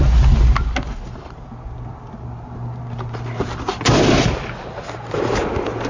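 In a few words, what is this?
rifle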